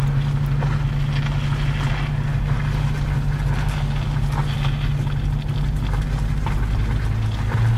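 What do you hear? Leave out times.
Dodge Challenger R/T's 5.7-litre HEMI V8 heard from inside the cabin.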